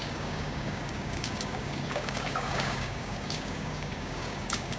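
Footsteps wading through shallow muddy floodwater, with scattered sharp splashes and sloshing.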